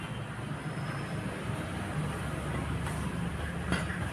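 Steady low mechanical rumble, with a sharp click about four seconds in.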